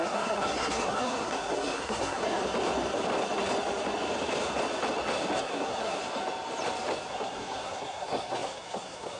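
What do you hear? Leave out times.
Narrow-gauge electric train running past and pulling away, its wheels clattering over the rail joints. The sound fades steadily as the train recedes.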